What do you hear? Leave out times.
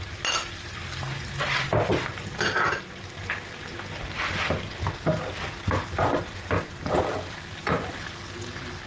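Sliced onion, carrots, mushrooms and bamboo shoots sizzling in hot oil in a pan while a wooden spoon stirs them, with repeated irregular scrapes and knocks of the spoon against the pan over the steady sizzle.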